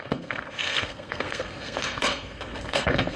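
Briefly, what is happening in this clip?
Paper wrapping being torn open and crinkled by hand, rustling in quick irregular crackles.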